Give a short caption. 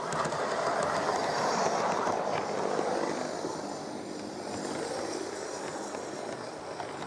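Garden-scale model train, a Kent Link Networker multiple unit, running past on the rails.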